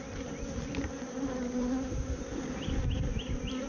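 Honeybees from an open hive box buzzing in a steady hum, with a few soft handling bumps and faint high chirps about three seconds in.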